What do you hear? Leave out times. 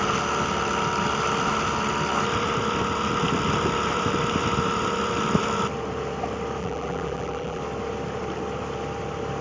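Outboard motor of a small boat running steadily under way.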